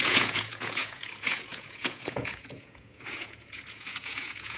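Plastic rustling and crinkling from a woven plastic sack and a plastic bag of coarse salt being handled as salt is spread over black olives, in irregular bursts, with a short lull about three seconds in.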